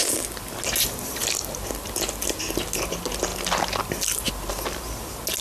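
Close-miked eating of instant noodles: slurping strands in off a fork and chewing, with irregular small wet mouth clicks.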